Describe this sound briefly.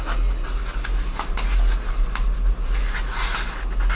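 Marker pen tip scratching across journal paper as a line is drawn, in short irregular strokes with small clicks, over a steady low hum.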